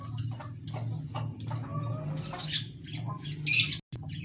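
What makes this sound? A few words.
parrots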